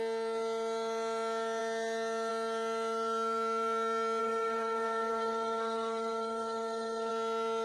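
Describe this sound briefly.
ACA Allertor 125 rotating outdoor warning siren sounding a steady, loud, single held tone rich in overtones, its loudness dipping and swelling slightly as the horn turns. The uploader labels it "undershot", a siren running below its full rated pitch.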